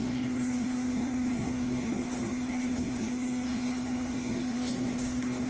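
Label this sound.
hum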